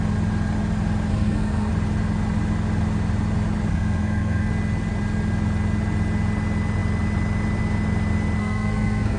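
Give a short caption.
Helicopter heard from inside the cabin in flight: a steady, loud drone of rotor and turbine engine.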